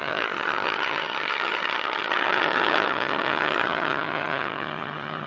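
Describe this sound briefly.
Aermacchi MB-339 jet trainer's single turbojet engine roaring in flight during an aerobatic display.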